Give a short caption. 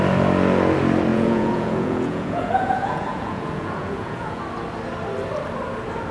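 Road traffic: a passing motor vehicle's engine.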